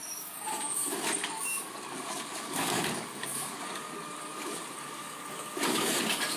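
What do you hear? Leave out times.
Mack garbage truck collecting recycling: the engine rises and falls in pitch as it works, with repeated sharp clanks and bangs.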